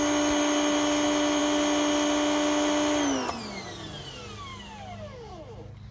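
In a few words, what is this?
pressure washer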